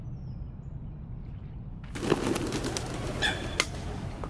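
A flock of birds taking off and flying, their wings flapping in a dense clatter that starts about one and a half seconds in and lasts a couple of seconds.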